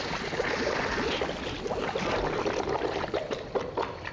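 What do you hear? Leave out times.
Swamp water gurgling and sloshing as a car sinks into it, the water closing over the car's roof.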